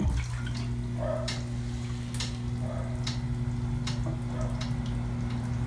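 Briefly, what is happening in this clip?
Bathwater sloshing and dripping as a child climbs into a filled bathtub and lies down in it, with knocks against the tub.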